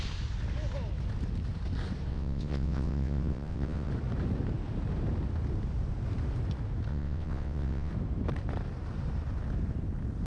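Wind buffeting the microphone of a skier moving downhill: a steady, heavy low rumble, with skis hissing over the snow and a few sharp clicks scattered through.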